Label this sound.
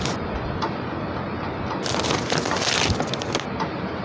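newspaper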